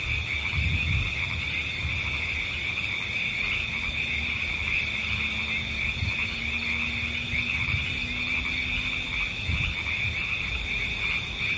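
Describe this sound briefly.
A steady, high-pitched chorus of calling animals that runs on without a break. Occasional low thumps sound underneath it.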